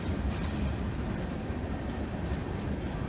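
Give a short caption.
Freight train of hopper cars rolling through a level crossing, its wheels on the rails making a steady rumble.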